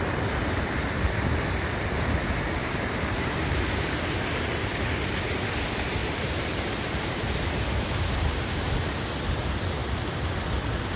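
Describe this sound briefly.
Creek water rushing over rock shelves in shallow rapids, a steady noise with no break.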